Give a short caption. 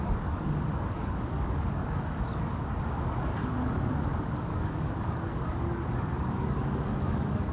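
A steady low rumble of background noise with faint, drawn-out gliding tones.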